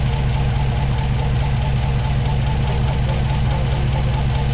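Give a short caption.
1978 Mitsubishi Celeste's 1.6-litre four-cylinder engine, breathing through twin Dell'Orto dual-barrel carburettors and an open exhaust with a Remus muffler, idling steadily.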